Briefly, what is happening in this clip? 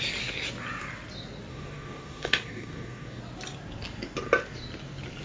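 Fingers squishing and scraping curry-mixed rice across a steel plate during hand-eating, with a few sharp clicks of the hand against the metal plate.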